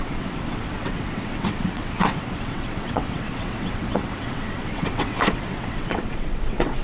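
Kitchen knife slicing beetroot on a wooden cutting board: irregular sharp taps of the blade striking the board, a few seconds apart.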